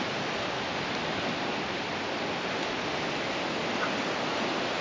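Small waves breaking and washing up a sandy beach, a steady hiss of surf.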